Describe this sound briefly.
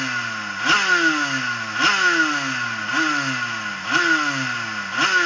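Superkart's two-stroke engine heard onboard.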